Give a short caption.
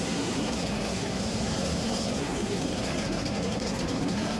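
Dirt bike engine running steadily while riding, heard close up from the bike, its pitch drifting slowly up and down with the throttle, over a constant rush of wind and road noise.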